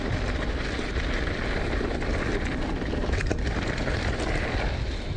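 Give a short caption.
Mountain bike riding on a dirt singletrack: wind buffeting the action-camera microphone over the tyres rolling on the trail, with a few sharp knocks from the bike.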